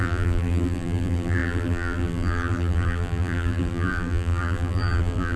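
A bird calling over and over in short, harsh calls, about two a second, over a steady low outdoor rumble.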